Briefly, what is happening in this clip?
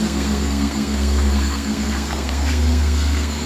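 A low, steady droning hum, with a faint, thin, high whine held above it.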